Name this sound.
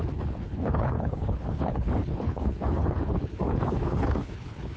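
wind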